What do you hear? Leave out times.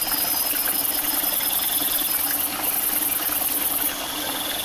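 Night insect chorus: crickets and bush-crickets chirping in steady repeated pulses.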